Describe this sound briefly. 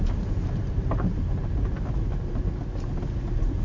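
Car driving slowly on a dirt road, heard from inside the cabin: a low rumble of engine and tyres with scattered knocks and rattles from the rough surface.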